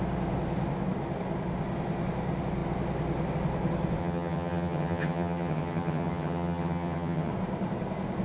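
Scania R440 truck's 13-litre diesel engine running steadily at low speed, heard from inside the cab as an even low drone. A single sharp click comes a little over halfway through.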